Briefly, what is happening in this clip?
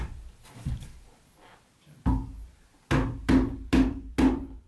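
Hammer driving nails into wooden boards.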